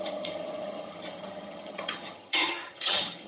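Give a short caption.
Built-in microwave oven: the door shuts with a click.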